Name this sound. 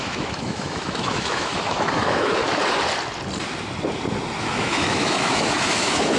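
waves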